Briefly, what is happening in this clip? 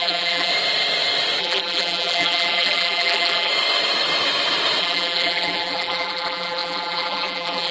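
Old 7.2-volt cordless drill running steadily with its trigger held, driving an all-thread shaft and a plastic trolling-motor prop in the water as a makeshift outboard, on batteries that are pretty much worn out.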